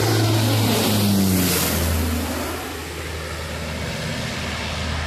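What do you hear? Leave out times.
Twin-engine turboprop airliner passing low overhead.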